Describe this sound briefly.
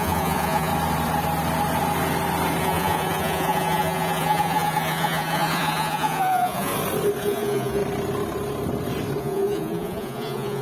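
Isuzu light dump truck's turbo-diesel engine working hard under a full load of soil as it pulls through mud.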